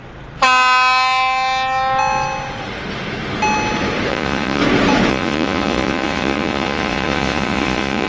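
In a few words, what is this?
freight train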